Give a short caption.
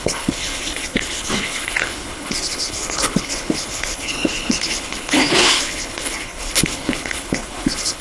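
Marker pen writing on a whiteboard: faint, scattered short strokes and ticks.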